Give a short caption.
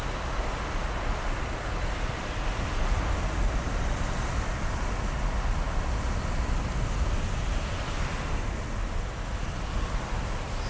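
Car driving along a city street: steady low rumble of engine and tyre noise from the moving car.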